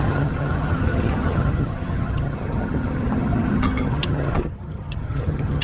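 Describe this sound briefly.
Ford Expedition stretch limousine's engine running steadily.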